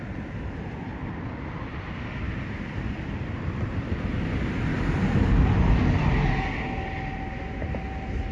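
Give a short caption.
Road traffic.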